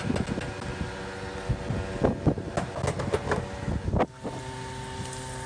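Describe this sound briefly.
Fuel dispenser pump humming steadily while diesel is pumped through the nozzle into the tank, with scattered clicks and knocks from handling.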